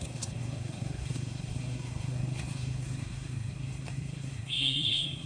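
A steady low mechanical hum, with faint scattered taps and rustles as the cast net and small landed fish shift on dry leaf litter. About five seconds in comes a short, loud, high-pitched chirp.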